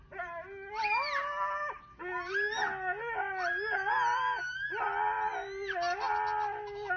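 Husky howling in long, wavering calls, with a toddler howling along at the same time so that two voices overlap.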